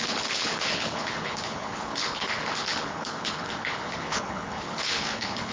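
Clear plastic meat packaging crinkling and rustling in bursts as a raw beef cut is handled and pressed with the fingers, with a louder rustle about five seconds in.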